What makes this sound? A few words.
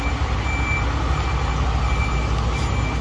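reversing alarm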